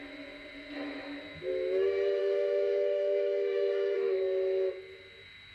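Bachmann G-scale Shay model's DCC sound decoder playing a steam whistle through its onboard speaker: a softer, lower tone, then a louder, multi-note chime-whistle blast that starts a couple of seconds in and cuts off about five seconds in.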